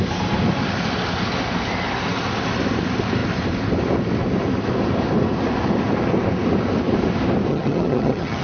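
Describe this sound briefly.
Wind buffeting the camera microphone.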